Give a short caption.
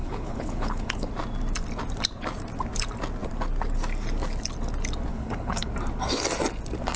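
Close-miked eating sounds: a person biting into and chewing braised stuffed intestine, with many quick, irregular clicks and smacks of the mouth and food.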